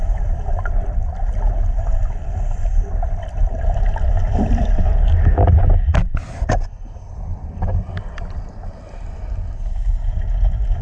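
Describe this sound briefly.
Muffled water rushing over a camera held underwater, with a steady hum of a boat engine carried through the water.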